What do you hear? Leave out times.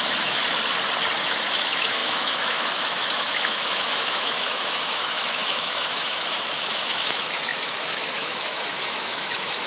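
Water from a small garden waterfall spilling over a stone slab into a koi pond: a steady splashing trickle that grows gradually quieter.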